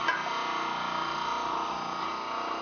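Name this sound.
food processor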